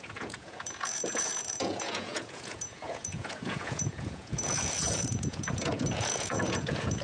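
Fishing reel clicking irregularly as line is worked in on a hooked fish, the handling noise building toward the end.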